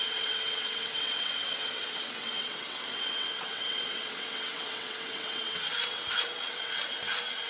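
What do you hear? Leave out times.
Hoover WindTunnel Max upright vacuum cleaner running with a steady motor whine.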